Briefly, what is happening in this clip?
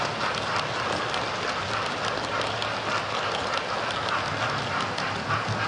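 Model trains running around a model railway layout: a fast, continuous clicking and clatter of small wheels over the rail joints, with motor hum.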